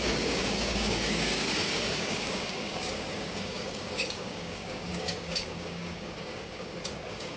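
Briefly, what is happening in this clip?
Steel wire spokes clinking and ticking against a motorcycle wheel hub and chrome rim as they are threaded by hand into the hub holes: scattered light metallic ticks.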